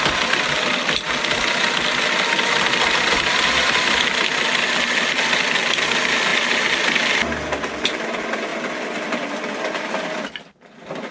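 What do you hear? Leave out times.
A power tool's motor run in several short bursts.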